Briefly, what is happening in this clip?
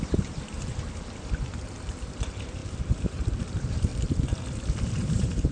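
Bicycle tyres swishing and splashing through shallow floodwater covering a paved path, over low wind rumble on the microphone.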